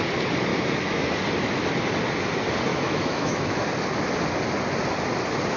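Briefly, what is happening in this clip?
Rocky mountain stream rushing over boulders in small white-water cascades, a steady, unbroken rush of water.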